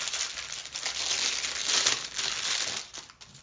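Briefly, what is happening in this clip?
Plastic packaging crinkling as a pink poly mailer bag and a squishy toy's clear plastic wrapper are handled and opened.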